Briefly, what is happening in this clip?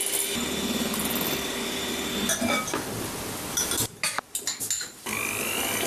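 Electric hand mixer with twin wire beaters running steadily in a glass bowl, beating eggs and sugar into a batter.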